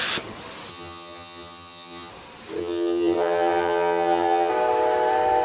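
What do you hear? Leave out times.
Train whistle sounding a steady chord of several notes.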